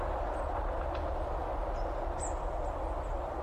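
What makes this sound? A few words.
outdoor ambience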